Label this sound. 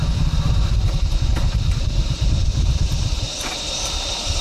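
motorcycle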